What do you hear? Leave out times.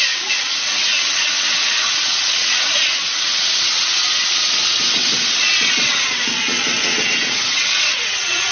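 Handheld angle grinder with an abrasive disc grinding and shaping a curved wooden stair-rail volute. It runs continuously with a high motor whine and a gritty rasp, the pitch sliding down and back up as the disc bites into the wood.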